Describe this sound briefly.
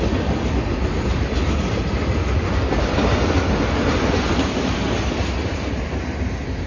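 Freight train's tank cars and covered hoppers rolling past, steel wheels running on the rails.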